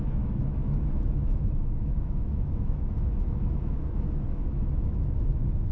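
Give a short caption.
Car driving at steady road speed: a continuous low rumble of engine and tyres on asphalt, with the engine hum drifting slightly up and down.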